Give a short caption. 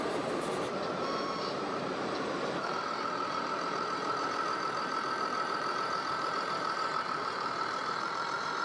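Radio-controlled scale model trucks driving, with a steady, slightly wavering high whine over a dense running noise.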